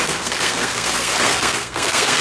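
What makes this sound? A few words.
plastic bag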